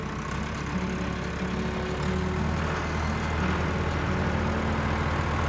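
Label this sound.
tractor engine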